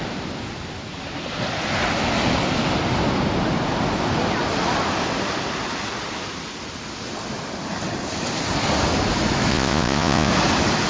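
Sea surf breaking along the shore, swelling up twice, with wind on the microphone.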